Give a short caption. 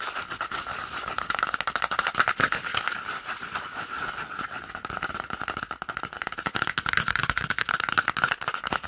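Fingertips fast tapping and scratching an empty cardboard paper-roll tube, close to the microphone.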